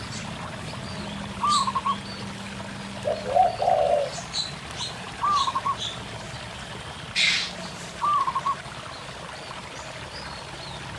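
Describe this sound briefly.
Zebra doves (perkutut) and spotted doves (tekukur) cooing back and forth.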